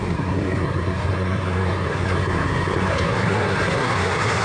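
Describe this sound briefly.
Motor vehicle engine running and driving past.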